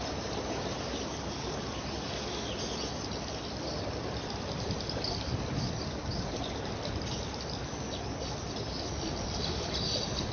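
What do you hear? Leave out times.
Steady rush of river water churned by a large container ship's bow wave and wake.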